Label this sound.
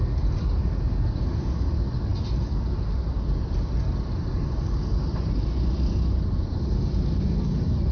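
traffic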